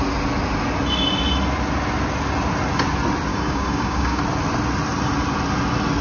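Crankshaft grinding machine running with a steady hum, its grinding wheel taking a rough cut on a rotating tractor crankshaft journal.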